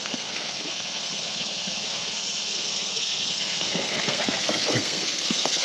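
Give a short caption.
Shallow creek water running over rocks, a steady hiss that grows louder.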